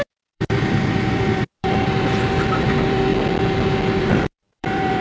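An airliner's jet engine heard from inside the cabin: a steady whine of two tones over a rushing roar. It cuts out briefly three times as it is relayed over an online call.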